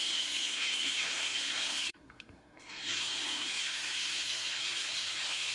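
Kitchen faucet running, its stream splashing onto food in a plastic colander in the sink. The water sound cuts off abruptly about one and a half seconds in and resumes steadily under a second later.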